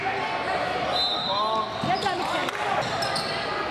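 Basketball game sound in a gym: people's voices from players and spectators, with a basketball bouncing on the hardwood floor.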